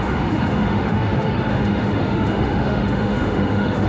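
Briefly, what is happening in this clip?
LA Metro light rail train running through an underground station: continuous rumble of wheels on rail.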